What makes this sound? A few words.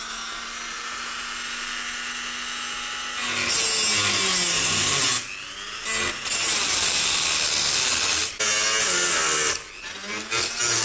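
rotary tool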